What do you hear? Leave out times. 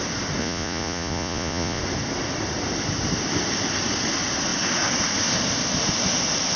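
A tall waterfall pouring down a cliff into its plunge pool: a loud, steady rush of falling water heard close to the base of the falls.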